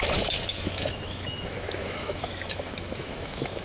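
A metal climbing nut tool swiped across the rock face: one short scrape just after the start, followed by a few light clicks.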